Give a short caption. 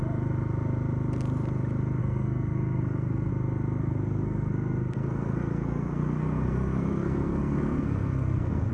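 Bajaj Dominar 400's single-cylinder engine running under way, heard from the rider's seat, its pitch rising and falling several times with the throttle.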